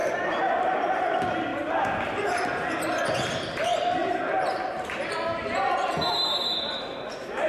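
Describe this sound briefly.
Basketball game in a large gym: sneakers squeaking on the hardwood court again and again, the ball bouncing, and players and coaches calling out, all echoing in the hall.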